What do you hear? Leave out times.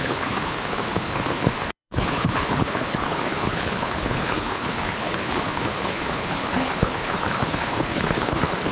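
Heavy monsoon rain falling steadily, pattering on an umbrella overhead and on foliage and a wet brick path.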